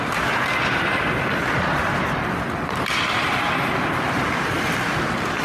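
Ice hockey play: skate blades scraping across the ice under a steady hiss, with a few sharp clacks of sticks and puck, the loudest about three seconds in.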